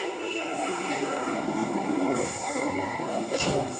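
Seibu 2000 series electric train running, heard from inside the car: steady whining tones over the rumble of wheels on rail, with a sharp knock at the start and a louder rushing burst about three and a half seconds in.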